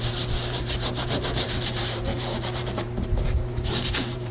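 Gloved hands rubbing fabric flat against a glued-down backing, a quick series of rubbing strokes for about three seconds, then a shorter burst near the end. The rubbing presses the fabric into wet gel matte medium to bond it.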